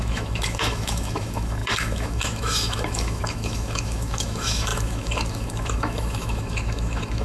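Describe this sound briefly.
Chopsticks and a wooden spoon mixing sauced spicy bibim noodles with sea snails in a large bowl: wet sticky noodle sounds with scattered light clicks of the utensils against the bowl, over a low steady hum.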